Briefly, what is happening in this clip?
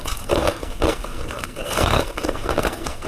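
Hard, clear ice cubes being bitten and chewed close to the microphone: dense, irregular crunching and cracking.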